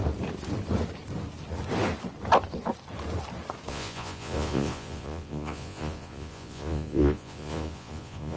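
A buffalo sniffing and eating grass: irregular breaths and chewing, with louder bursts about two and seven seconds in.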